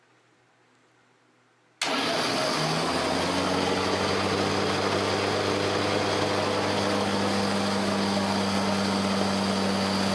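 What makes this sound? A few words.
electric motor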